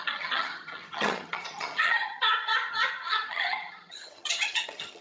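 Two women laughing together in repeated giggling, breathless bursts, with one brief sharp sound about half a second in.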